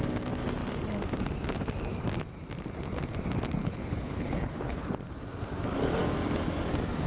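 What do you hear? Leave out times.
Motorcycle engine, the Bajaj Pulsar RS200's single-cylinder, under way.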